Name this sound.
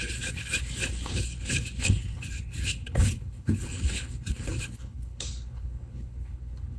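steel wool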